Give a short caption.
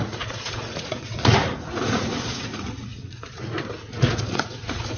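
Hands crushing and sifting crumbly dyed gym chalk reforms in a plastic bin: irregular crunching and grainy rustling, with a few sharper crunches.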